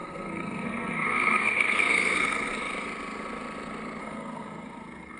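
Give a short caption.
Electric drive motor and twin propellers of a 24-inch Dumas Shelly Foss model tugboat running, heard underwater through a GoPro's waterproof housing.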